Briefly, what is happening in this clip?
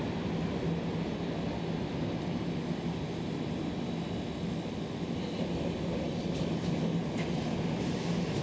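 Inside a Montreal Metro MR-63 rubber-tyred train as it pulls past the platform and runs through the tunnel: a loud, steady running noise with a low hum and a few faint clicks.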